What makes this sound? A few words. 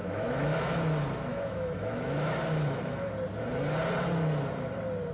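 car exhaust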